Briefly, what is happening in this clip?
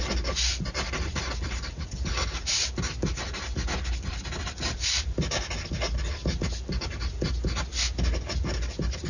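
Permanent marker writing on pattern tracing paper: faint, scratchy strokes in short, irregular spurts as words are written out.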